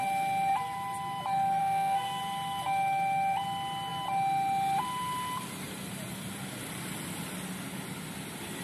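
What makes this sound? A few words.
level crossing alarm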